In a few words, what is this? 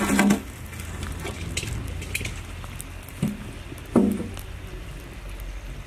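charcoal lid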